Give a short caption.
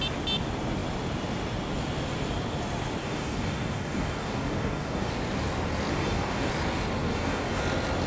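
Steady outdoor wash of rain and wind noise mixed with road traffic, with a low rumble underneath.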